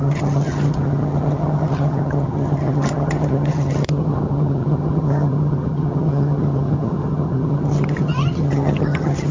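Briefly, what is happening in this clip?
Steady low drone of a jet airliner's cabin in flight.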